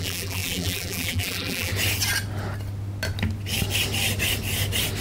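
Steel card scraper rubbed flat back and forth on a diamond sharpening stone to take off the burr. It makes a faint, uneven rasping, with a short pause about halfway through.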